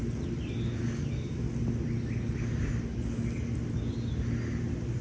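Outdoor ambience: faint bird chirps scattered over a steady low hum.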